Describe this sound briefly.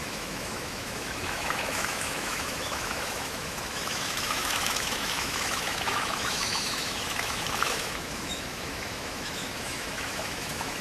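Shallow stream water running over gravel, with scattered splashing from a crowded school of spawning ayu at the surface.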